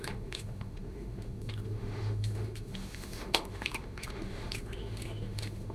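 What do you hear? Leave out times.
Close-miked eating sounds: chewing and wet mouth smacks, with squelching as fingers mix basmati rice into oily mutton curry gravy. Irregular sticky clicks over a steady low hum, with a few brief silent gaps.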